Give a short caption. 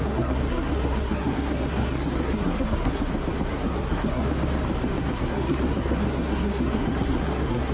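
Cat D3 bulldozer's diesel engine running steadily under load, heard from the operator's seat.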